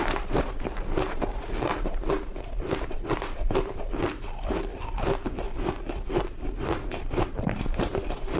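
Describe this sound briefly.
Crushed ice crunching close up as it is scooped with a metal spoon and bitten and chewed in big mouthfuls.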